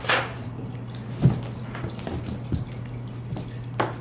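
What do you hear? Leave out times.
The small metal charm on a cat's collar jingling in short bursts of high ringing as the cat moves, among scattered light clicks and taps of the cat on a wooden box. A steady low hum runs underneath.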